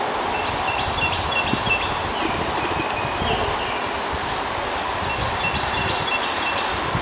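Wild songbirds singing in the surrounding trees: short, quick phrases of high chirps and trills, repeated every couple of seconds over a steady outdoor hiss, with a low irregular rumble underneath.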